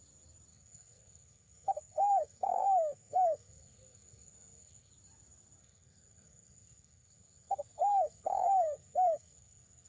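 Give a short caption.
Spotted dove cooing.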